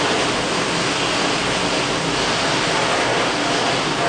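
Steady, even hiss of background noise with no distinct strokes or tones.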